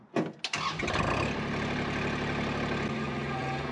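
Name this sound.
tractor engine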